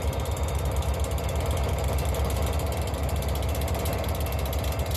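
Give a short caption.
Canadian Pacific diesel-electric locomotives rolling slowly past close by: a steady low engine drone under a fast, even mechanical rattle.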